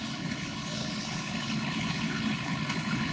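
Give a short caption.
A vintage tractor's engine running steadily as it tows a trailed combine harvester through standing wheat, the combine's threshing machinery working.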